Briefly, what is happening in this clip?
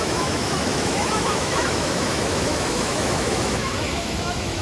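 Waterfall cascading into a rocky pool, a steady rush of water.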